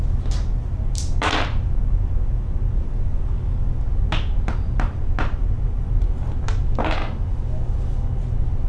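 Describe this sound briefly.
Dice rattling in a cupped hand and clicking onto a cardboard board-game board.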